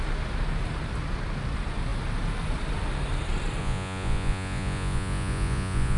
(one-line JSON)
{"title": "Arts Park - Taipei EXPO Park - Walking through the park", "date": "2014-02-16 20:55:00", "description": "Walking through the park, Many tourists, Aircraft flying through, Traffic Sound\nBinaural recordings, Please turn up the volume a little\nZoom H4n+ Soundman OKM II", "latitude": "25.07", "longitude": "121.53", "timezone": "Asia/Taipei"}